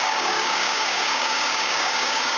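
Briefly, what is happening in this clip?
Corded jigsaw running steadily as its reciprocating blade cuts through a pallet-wood board.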